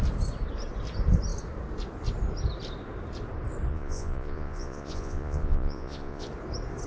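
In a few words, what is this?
birds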